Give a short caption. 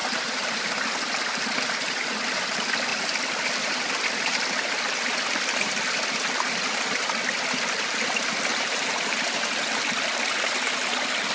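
A very small forest brook trickling over and between stones: a steady sound of running water that keeps an even level.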